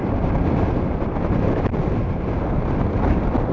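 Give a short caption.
Storm-force wind buffeting the microphone, swelling and easing in gusts, over choppy lake waves washing onto a gravel shore.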